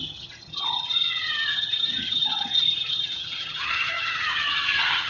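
Thick masala gravy bubbling in a frying pan and being stirred with a wooden spatula, cooked down to the stage where the oil starts to separate. Over it come high wavering tones that slowly fall in pitch, loudest about three and a half seconds in.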